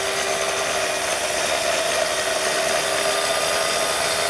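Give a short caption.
Kreg Adaptive Cutting System plunge track saw ripping a 2x6 along its guide track to take off the rounded edge.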